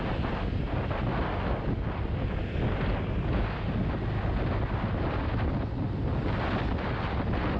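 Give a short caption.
Wind rushing over the camera microphone on a moving Honda PCX 125 scooter at city speed, mixed with the road and engine noise of the ride.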